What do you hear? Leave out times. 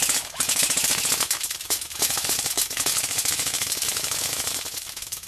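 Airsoft electric guns firing on full auto: a fast, continuous chatter of shots in long bursts with a few brief pauses.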